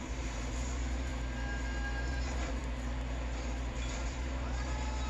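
Steady low hum of a running ceiling fan, with a faint television soundtrack underneath.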